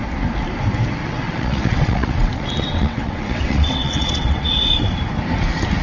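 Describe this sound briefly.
Steady wind and road rumble of a vehicle moving along a highway.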